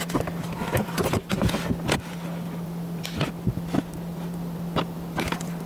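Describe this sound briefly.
Metal fork scraping and scooping through cheesy macaroni and cheese in an aluminium foil tray, with many quick sticky clicks and squelches, over a steady low hum.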